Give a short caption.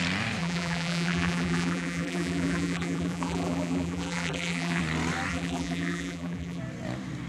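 Several 65cc two-stroke minicross bikes idling and revving at the starting gate. Their engine notes rise and fall and overlap one another.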